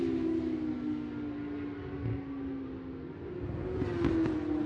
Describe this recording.
British Superbikes 2005 ... 600 free practice one (contd) ... one point stereo mic to minidisk ...